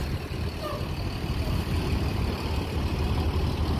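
Tour coach's diesel engine running at low, steady revs as the coach rolls slowly past at walking pace.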